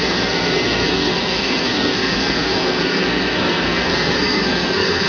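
Handmade rotary tattoo machine with a small Nanco electric motor running steadily, driving the needle bar up and down: an even motor hum with several fixed tones, at one unchanging speed.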